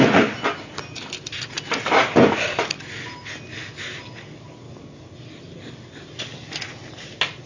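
Drawing pen scratching faintly on sketchbook paper, with soft rustles and a bump of handling in the first couple of seconds and a single click near the end.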